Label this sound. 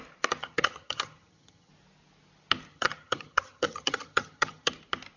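spoon stirring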